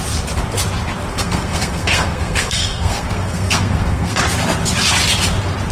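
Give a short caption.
Footwork scuffs and short sharp noises from two people sparring with training blades, over a steady low rumble.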